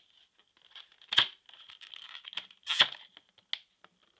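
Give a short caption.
Plastic blister packaging crinkling and tearing as it is opened, in irregular bursts, with scattered clicks and taps as the plastic dog repeller and its battery are handled; one sharp click late on.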